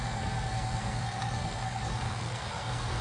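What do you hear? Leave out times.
Detroit Diesel 8V-92 two-stroke V8 diesel held at high revs with a steady high whine.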